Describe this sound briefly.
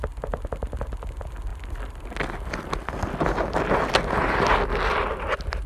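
Underwater sound of a camera being moved through pond weed.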